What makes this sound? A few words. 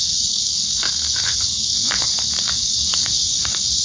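insects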